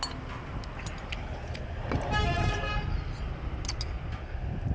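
A vehicle horn honks once, for just under a second, about two seconds in, over a steady rumble of street traffic. A few light clinks of a metal spoon against a ceramic bowl.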